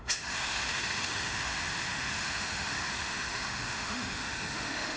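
Dry-chemical fire extinguisher discharging through its hose: a pop as the valve opens about a third of a second in, then a steady loud hiss.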